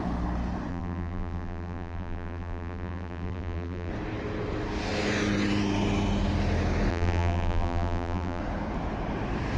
Soundscapes > Urban
20250513 0920 cars phone microphone
atmophere, field, recording